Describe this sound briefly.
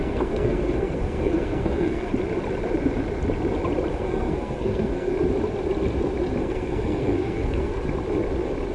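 Muffled underwater sound from a camera held below the surface: a steady rushing, gurgling wash of water with a faint constant whine above it and a few small clicks.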